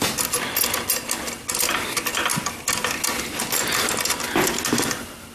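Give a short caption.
Hand ratchet wrench clicking in quick runs, with scattered metal clinks and knocks, as bolts are worked loose inside the crankcase of a Clinton small engine.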